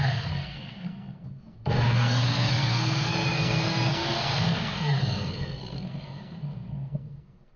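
Mastercraft 10-inch sliding compound mitre saw: the motor starts suddenly and runs down, then starts again about one and a half seconds in and its blade is pulled down through a wooden board for about three seconds. Then the motor is released and the blade spins down, falling in pitch.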